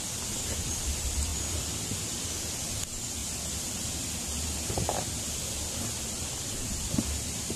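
Steady rushing of falling water from a waterfall, an even hiss with no gusts. A few faint knocks come through about four and a half and six and a half seconds in.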